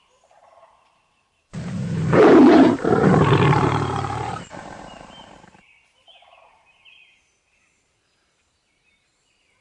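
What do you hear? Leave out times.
Big cat roaring.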